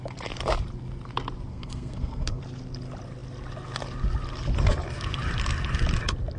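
Wind rumbling on the microphone, with scattered clicks and crunches of steps on oyster-shell ground and a louder knock about four and a half seconds in; over the last few seconds a spinning reel is being cranked.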